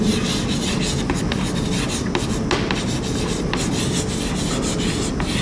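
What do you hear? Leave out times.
Chalk writing on a blackboard: a soft scratching as the words are written.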